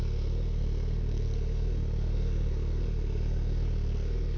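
Motorcycle engine idling steadily through an aftermarket Mivv slip-on exhaust can, reading about 85 dBA at half a metre.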